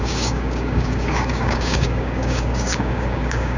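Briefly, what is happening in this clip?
Hands handling a paper card: soft rustling with a few short sharp taps and clicks of cardstock, over a steady low hum.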